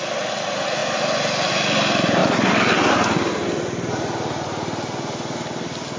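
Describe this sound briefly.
A motor vehicle passes by.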